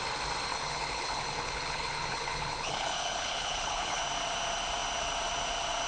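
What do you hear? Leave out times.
Cordless drill running steadily as it drills a hole into the cast-iron table of a milling machine.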